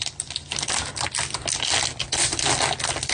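Clear plastic packaging bags crinkling and crackling as hands handle the bagged speaker parts: quick irregular crackles, sparse at first and denser from about half a second in.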